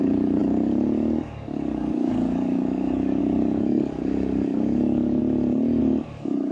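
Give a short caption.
Honda XL250's four-stroke single-cylinder engine running.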